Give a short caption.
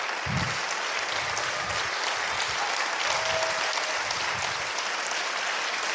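An audience applauding steadily.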